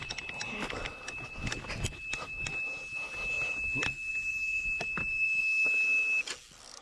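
Carp bite alarm sounding one continuous high tone as a fish runs with the bait, over a rapid scatter of clicks and knocks; the tone stops abruptly about six and a half seconds in as the rod is picked up.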